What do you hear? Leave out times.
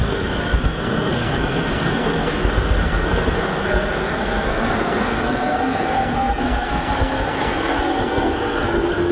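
An electric commuter train, which the uploader takes for an E231 series, pulls out and accelerates past.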